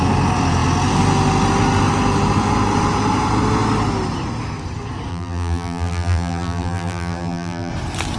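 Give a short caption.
New Holland TD5.90 tractor's diesel engine running under load as it tows a heavy trolley full of wheat past, with a steady low hum.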